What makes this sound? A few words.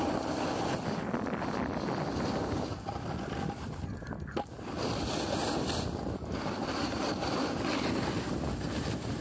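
wind noise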